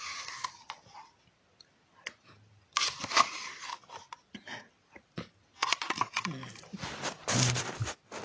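Metal spoon scraping and clicking inside a plastic yogurt cup as the yogurt is eaten fast, in four scraping bursts with short clicks between.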